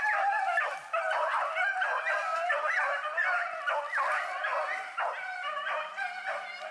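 A pack of hunting beagles baying together in full cry on a hare, many high yelping and howling voices overlapping without a break.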